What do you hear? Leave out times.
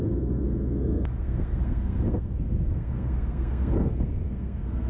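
Cruise ship lifeboat's diesel engine running steadily under way.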